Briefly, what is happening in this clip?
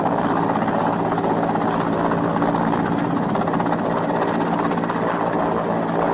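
Mi-8 helicopter's twin turboshaft engines and main rotor running steadily and loudly as it descends and hovers low to land, a dense rushing noise with a steady hum of several tones beneath it.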